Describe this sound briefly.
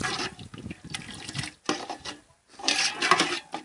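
Water pouring or running steadily.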